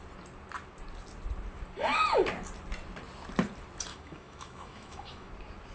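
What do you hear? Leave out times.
Noodles being slurped and chewed, with many small wet clicks.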